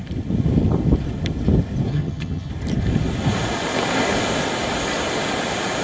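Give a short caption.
Outdoor field ambience.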